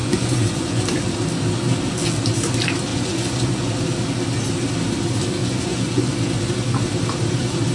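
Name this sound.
frying pan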